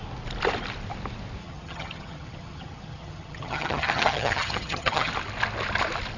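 A hooked largemouth bass thrashing and splashing at the water's surface beside a kayak as it is reeled in, the splashing coming in a burst about three and a half seconds in. A steady low rumble of wind on the microphone runs underneath.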